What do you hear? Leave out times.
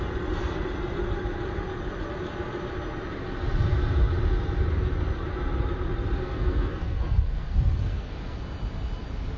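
A Yutong battery-electric single-deck bus moving along the street, its electric drive giving a steady whine of several high tones over tyre and road noise.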